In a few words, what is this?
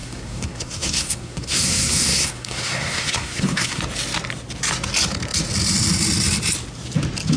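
chalk scraping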